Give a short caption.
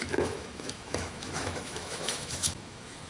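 Utility knife scraping and cutting through a sheet of gasket material, with the sheet rustling. A few sharp ticks and taps follow as the cut goes on.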